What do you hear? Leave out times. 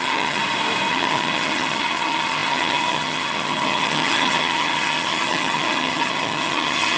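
Steam locomotive (LMS Jubilee 45596 Bahamas) standing in steam, giving a steady hiss with a few held tones in it and no beat of exhaust.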